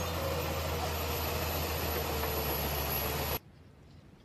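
Bulldozer's diesel engine running with a steady drone as it works trash at a landfill, cutting off abruptly about three and a half seconds in.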